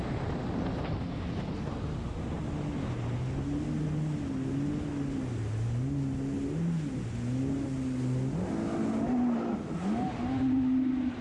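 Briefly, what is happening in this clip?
Yamaha VX Cruiser jet ski engine running at speed over the rush of water spray and wind, its note mostly steady with brief throttle dips.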